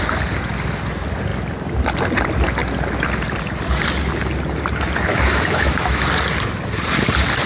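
Grass and rice stalks rustling and brushing against a camera moving through them, over a steady low wind rumble on the microphone, with scattered light ticks.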